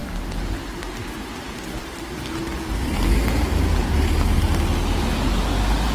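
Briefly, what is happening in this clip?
Cars passing on a wet city street in steady rain.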